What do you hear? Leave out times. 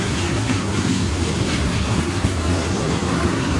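Freight train of tank cars and covered hoppers rolling past at a steady speed, a loud continuous rumble of wheels on rail with scattered clicks.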